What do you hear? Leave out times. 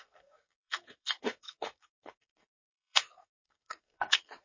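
Close-miked eating sounds: a person chewing and crunching fried tofu with rice, irregular wet mouth clicks and small crunches.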